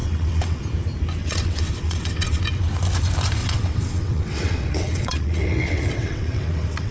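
Scattered light clicks and taps as fries and chicken are arranged on a ceramic plate, one sharper click about five seconds in, over a faint steady low rumble.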